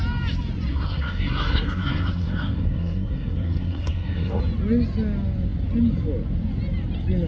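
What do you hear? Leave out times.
Shouts and calls from people around a rugby pitch, with no clear words.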